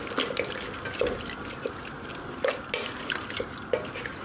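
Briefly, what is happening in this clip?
Wooden spatula stirring chunks of vegetables and chicken through a wet, thick curry in a steel pressure cooker.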